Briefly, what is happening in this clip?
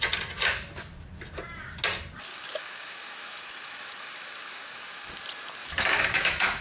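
Metal hand tools clicking and clinking against metal in quick, irregular strokes while the motorcycle's chain guard bolts are undone with a 10 mm wrench.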